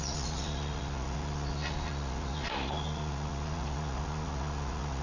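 A few light clicks and one sharper knock about two and a half seconds in as a metal distributor is twisted and pushed into its housing on a tractor engine block; it is catching on the drive gear and will not drop fully home. A steady low electrical hum runs underneath.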